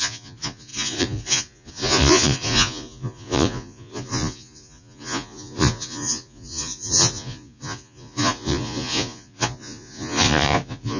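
Scissors and hands cutting and tearing open a cardboard toy package: scattered snips, scrapes and tearing noises with short pauses, the loudest about two seconds in and again near the end.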